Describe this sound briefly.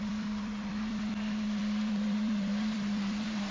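Vehicle engines running through deep mud.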